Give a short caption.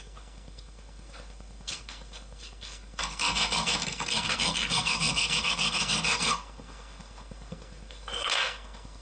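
Steel parts handled at a bench vice.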